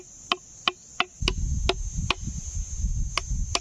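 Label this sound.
machete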